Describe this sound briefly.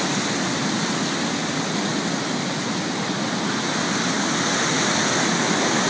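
Ocean surf breaking and washing up the beach.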